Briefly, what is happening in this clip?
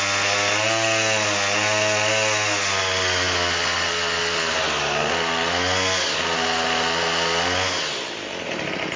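Small two-stroke string trimmer engine running and being revved up and down repeatedly.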